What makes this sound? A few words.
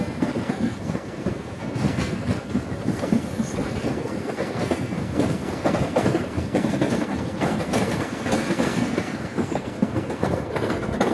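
freight train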